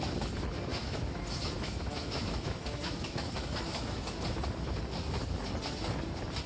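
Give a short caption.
Pakistan Railways passenger train moving along the line, heard from inside a carriage: a steady running noise of wheels on the rails, with rapid clicks and rattles.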